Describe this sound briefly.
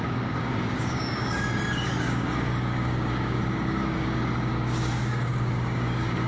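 A boat's engine running steadily, a low drone that holds level throughout.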